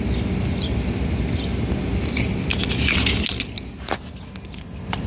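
Paper sticker cards being shuffled and handled by hand, with short crinkles and taps clustered about two and a half seconds in, over a low steady outdoor rumble.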